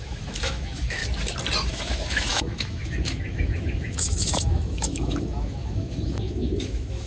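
Hands sloshing and scooping through water in metal bowls while rinsing ants and leaves, with small splashes, drips and short clicks against the metal.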